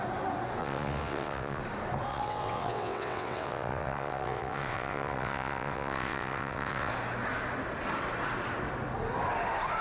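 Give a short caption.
Ice hockey game sound in an arena: steady crowd chatter with repeated sharp knocks from sticks, the puck and players hitting the boards.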